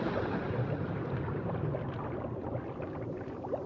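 Steady water noise with a low rumble.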